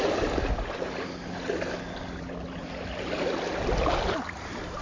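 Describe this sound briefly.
Shallow moving water rushing and splashing around the hands and a steelhead held in it for release.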